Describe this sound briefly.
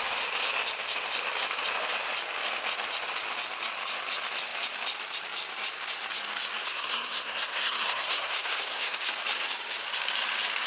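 Vintage Lionel standard gauge tinplate steam-outline locomotive and freight cars running around the track: a steady mechanical whir with rapid, even clicking.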